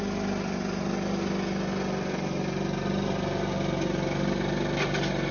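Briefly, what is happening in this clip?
Walk-behind gas rotary lawn mower's small engine running steadily as it cuts grass.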